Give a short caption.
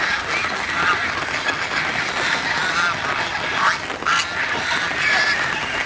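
A large flock of domestic geese calling and honking together, many short calls overlapping without a break.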